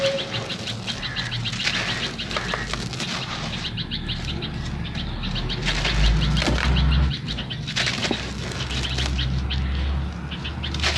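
Dry sand-cement chunks crushed and crumbled by hand, the crumbs and dust falling onto a wet tray. A dense gritty crackle, with a sharper crack about six and a half seconds in.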